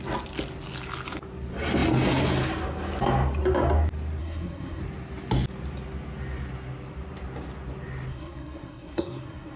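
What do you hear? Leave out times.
Metal fork clinking and scraping against a glass mixing bowl while a thick tuna salad is stirred.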